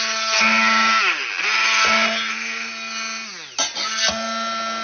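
Immersion stick blender running in a stainless steel pot, blending chunks of dragon fruit. Its motor hum twice drops in pitch and winds down before speeding up again, with a few short knocks, then cuts off sharply near the end.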